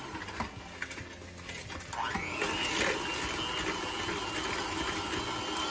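Handheld electric mixer beating sugar in a plastic bowl. It eases off briefly, then spins up again with a rising whine about one and a half seconds in and runs steadily until near the end.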